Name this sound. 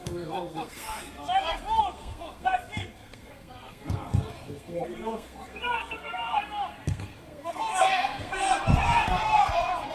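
voices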